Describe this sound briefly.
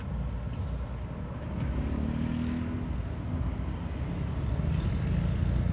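Street traffic.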